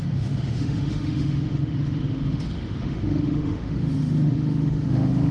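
A motor vehicle engine running close by, with a low hum that shifts in pitch and grows louder about three and a half seconds in, over general street noise.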